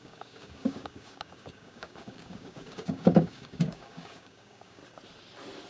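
A kitten playing, scuffling and pawing at a toy, with scattered light taps and patter and a short cluster of louder thumps about three seconds in.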